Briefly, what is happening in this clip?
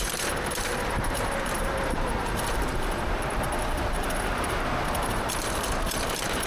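Steady road and wind rush from an e-bike riding through city traffic, with frequent light rattling clicks.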